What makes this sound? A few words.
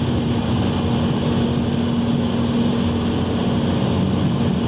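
ferry engine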